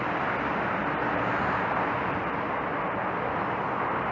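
Steady roar of road traffic on the road below.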